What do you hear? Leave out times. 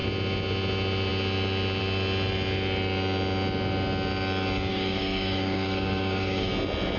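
Falcon XP ultralight's engine and propeller droning steadily in cruise, heard from the cockpit with rushing wind on the microphone.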